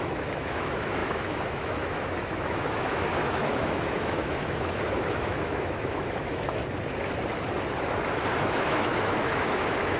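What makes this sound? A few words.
sea waves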